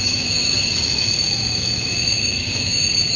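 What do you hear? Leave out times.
Crickets chirping steadily, a continuous high-pitched chorus, over a low background hum.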